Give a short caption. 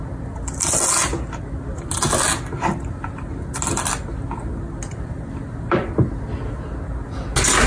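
Kitchen knife chopping chamnamul stalks on a wooden cutting board, a few slow single chops.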